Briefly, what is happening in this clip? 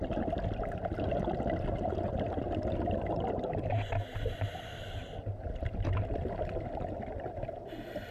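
Underwater breathing of a diver.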